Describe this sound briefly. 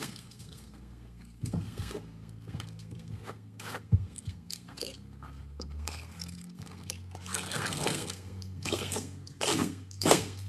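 Carpet being trimmed along the wall with a utility knife and the cut-off strip pulled away: scattered scrapes, crunches and knocks.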